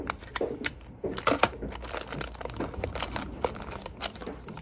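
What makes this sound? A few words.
plastic wrapper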